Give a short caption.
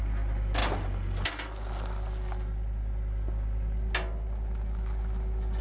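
Skid steer loader's engine running steadily, with sharp metallic clanks from the raised bale slicer attachment and loader frame.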